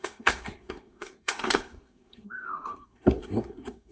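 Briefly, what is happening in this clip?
A deck of Teal Swan Frequency Tarot cards being shuffled hand over hand: irregular soft slaps and clicks of the cards, with short pauses.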